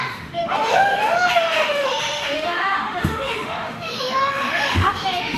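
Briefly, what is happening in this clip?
Young children's voices chattering and calling out as they play, almost without a break.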